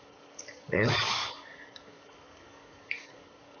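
A single spoken word, "There," about a second in, with a faint click just before it and another about three seconds in, over quiet room tone.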